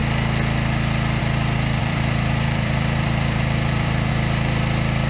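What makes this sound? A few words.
engine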